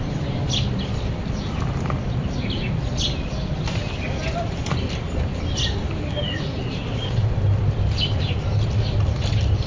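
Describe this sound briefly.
Scattered short bird chirps over a steady low rumble, with light rustling of mulberry leaves and twigs as the berries are picked by hand.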